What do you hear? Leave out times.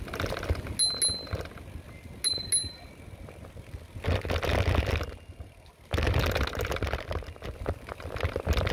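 Riding a bicycle along a paved path: wind buffeting the microphone over tyre rumble, with clicks and rattles over bumps.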